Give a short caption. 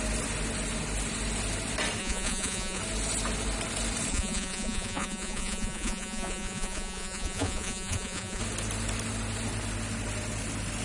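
Crawler crane's diesel engine running steadily: a constant low hum under an even hiss. A few sharp knocks come through.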